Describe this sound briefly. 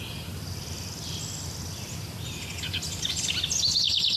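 A songbird singing.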